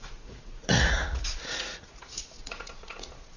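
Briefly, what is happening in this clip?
A heavy concrete-filled plywood counterweight box being shifted and set down by hand.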